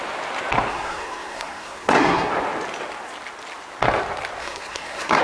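Aerial firework shells bursting overhead: four sharp bangs, one to two seconds apart, each trailing off in a long echo.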